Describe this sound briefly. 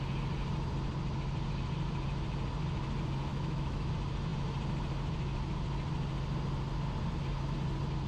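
Helicopter running steadily: a loud, unchanging deep drone with a thin steady whine above it.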